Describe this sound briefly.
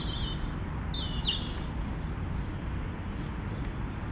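A bird chirping.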